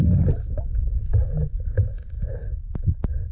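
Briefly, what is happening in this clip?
Underwater sound near the seabed: a constant low rumble of moving water, with stones clicking and scraping as a hand digs through the rocky bottom, and several louder surges of water noise.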